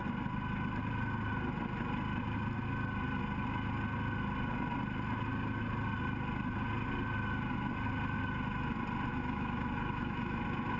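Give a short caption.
Mini swamp buggy's engine running at a steady, unchanging pitch while its tires churn through shallow swamp water.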